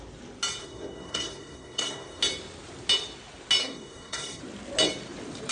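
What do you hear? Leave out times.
Metal Persian wheel (rahat) being turned by its hand-pushed beam.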